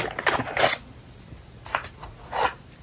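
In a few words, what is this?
rustling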